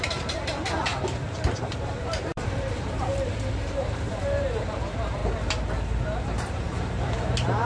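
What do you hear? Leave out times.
Street-stall ambience: a steady low rumble with faint voices in the background and scattered light clicks, thickest early on, as a hand-held lever press squeezes rice-flour dough into putu mayam strands.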